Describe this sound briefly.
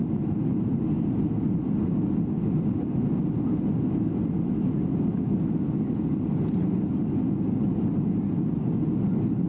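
Steady low rumble inside the cabin of a Boeing 777-300ER on the ground after landing, with faint passenger voices under it.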